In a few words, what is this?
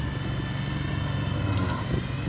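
lawn mower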